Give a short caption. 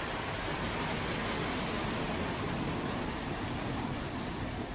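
Ocean waves washing ashore.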